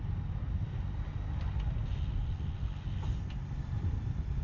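Steady low rumble of wind and road noise from a road bike moving at race speed, with a few light clicks. A thin high hiss joins about two and a half seconds in.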